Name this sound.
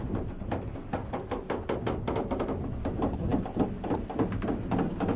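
horse hooves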